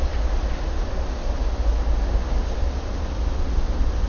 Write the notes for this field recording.
inside of a cabin of a huge spider like construction crane - winds, rustling of leaves, cables, birds